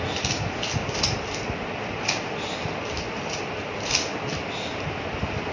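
Plastic 3x3 Rubik's cube being turned quickly by hand: irregular light clicks of the layers snapping round, over a steady hiss.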